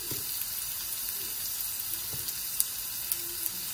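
Chopped onion sizzling in hot olive oil in a non-stick frying pan: a steady frying hiss with a few small pops from the oil.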